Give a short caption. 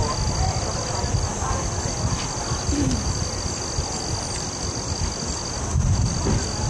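Insects trilling steadily in two high, unbroken tones.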